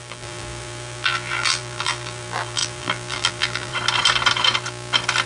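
Irregular light clicks and taps of an Allen key and metal frame rails being handled while the laser engraver's frame is bolted together. They start about half a second in and get busier toward the end, over a faint steady hum.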